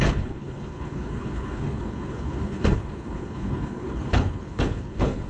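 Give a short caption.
Steady low hum of mechanical-room machinery, with about a dozen scattered knocks and clicks as a metal access door and its latches are handled.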